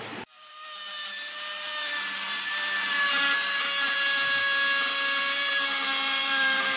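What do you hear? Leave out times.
DCA electric router running at full speed and cutting along the edge of a wooden board.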